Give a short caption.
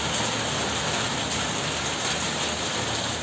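Steady rain falling, an even, dense hiss.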